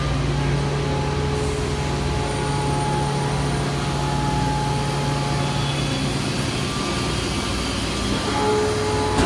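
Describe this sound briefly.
Steady mechanical hum of a powered-up Mazak FH480X CNC horizontal machining center.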